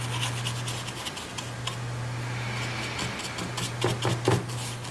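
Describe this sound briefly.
Paintbrush scrubbing and dabbing paint onto watercolour paper.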